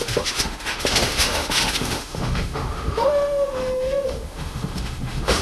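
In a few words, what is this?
dog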